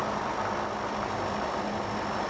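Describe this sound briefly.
Toyota Hilux V6 pickup driving on a sandy desert track: a steady engine drone with road and tyre noise.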